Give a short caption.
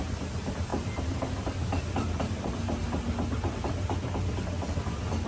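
Boat lift of a dark-ride flume hauling a boat up its incline: a steady low mechanical hum with dense, rapid clattering from the lift.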